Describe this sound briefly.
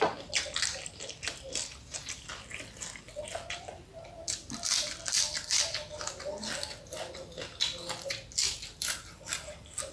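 Close-up eating sounds: chewing and crunching of rice with fried dried salted fish and raw greens, irregular wet clicks and crackles.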